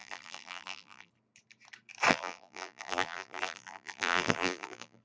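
Wrapper of a 2011-12 Panini Contenders hockey card pack being torn open and crinkled by hand, in uneven bursts of crackly rustling, loudest a little past one and a half seconds in.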